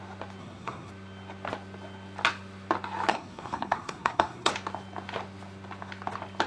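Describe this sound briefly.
A screwdriver and hands clicking, tapping and scraping on the plastic case of a Comfort Zone CZ442WM ceramic heater as it is pried open, with small sharp clinks throughout.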